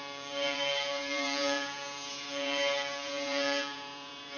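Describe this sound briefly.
Machining-centre spindle running with a steady whine.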